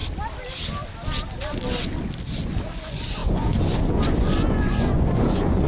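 Wind buffeting the microphone, getting much louder about three seconds in, with faint voices in the background.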